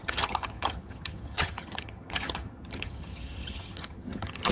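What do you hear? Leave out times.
Packaging and craft paper being handled and unwrapped.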